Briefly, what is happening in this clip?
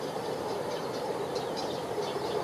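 Small birds chirping over a steady outdoor rumble.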